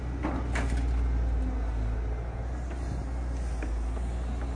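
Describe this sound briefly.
Caterpillar tracked excavator's diesel engine running steadily as it digs soil and swings to load it into a dump truck, with a few sharp metallic clanks from the bucket and boom linkage.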